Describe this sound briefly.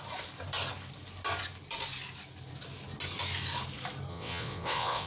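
A metal spoon clinking and scraping against a stainless steel plate as rice and curd are mixed, in irregular sharp clinks.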